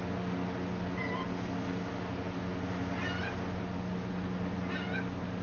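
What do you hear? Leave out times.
Chickens giving short, whining calls: a faint one.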